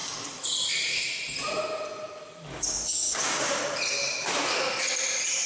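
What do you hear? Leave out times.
A fast badminton doubles rally.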